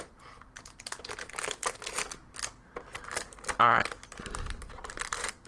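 Wrapped packs of 2013 Panini Playbook football cards crinkling and rustling in quick, irregular crackles as they are pulled out of the box tray and gathered in the hand.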